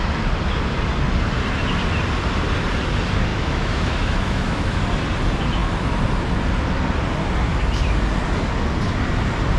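Steady city traffic noise, with a few faint bird chirps now and then.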